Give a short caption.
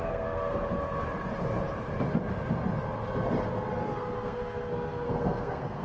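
JR 209 series electric train heard from inside the car: the traction motors and inverter give a whine in several tones that falls slowly in pitch over steady running rumble as the train brakes for its next station, with a few faint rail-joint clicks.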